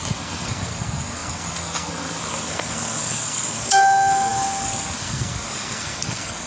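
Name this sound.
road traffic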